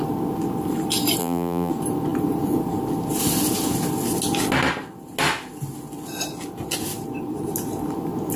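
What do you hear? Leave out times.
A metal spoon clinking and scraping on dishes, with small clicks throughout.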